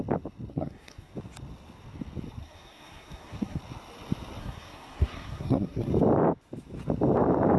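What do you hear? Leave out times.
Wind buffeting the camera's microphone in loud gusts.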